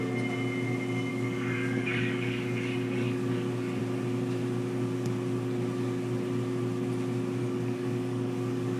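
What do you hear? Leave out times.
Steady low electrical hum.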